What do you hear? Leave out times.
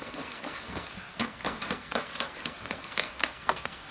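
Wire whisk stirring flour into egg batter in a stainless steel bowl.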